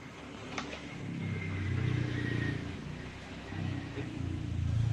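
A motor vehicle's engine running close by, its low rumble swelling twice, with a sharp click about a second in.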